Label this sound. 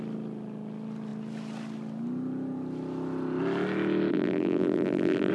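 boat engine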